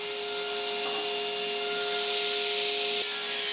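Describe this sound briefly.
A table saw ripping a 2x6 board lengthwise in half, the blade cutting through the wood. A few light knocks of the board being handled come first.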